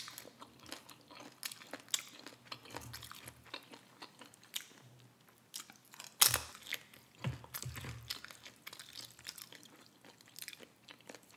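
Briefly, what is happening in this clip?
Tortilla chips dipped in cup noodles being bitten and chewed close to the microphone.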